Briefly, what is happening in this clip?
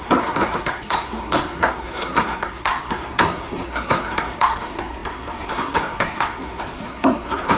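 Table tennis practice against an iPong Pro ball-feeding robot: ball launches, bounces on the table and forehand hits with a Stiga Pro Carbon paddle make a steady stream of sharp, light clicks in a regular rhythm.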